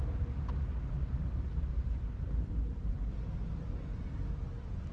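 Outdoor ambience dominated by a dense low rumble, with one short high chirp or click under a second in.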